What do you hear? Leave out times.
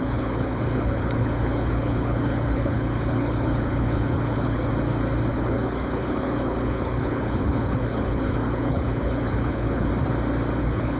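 Steady low hum with an even hiss over it, unchanging throughout and without speech.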